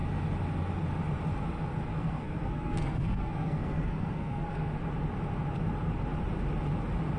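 Car driving on a city road: steady low rumble of engine and tyres with road noise, and a brief tick about three seconds in.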